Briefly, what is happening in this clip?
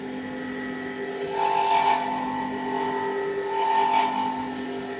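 CA-160 mini CNC wood lathe running while it turns a wooden pen blank: a steady machine hum.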